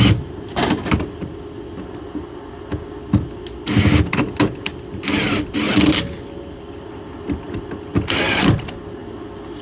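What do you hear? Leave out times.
Screws being driven and the parts of a keyless entry RV door lock handled during installation.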